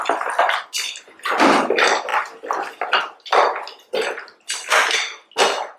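Hands squeezing and kneading pounded palm fruit pulp in cold water in a plastic basin: wet squelching and sloshing in quick strokes about twice a second, pressing the palm fruit juice out of the pulp for banga soup.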